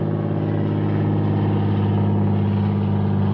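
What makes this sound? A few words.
airplane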